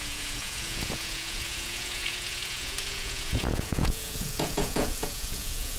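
Lamb steaks sizzling steadily in hot oil and butter in a frying pan as they are seared brown. About three and a half to four and a half seconds in, a run of sharp clacks as metal tongs knock against the pan while the steaks are turned.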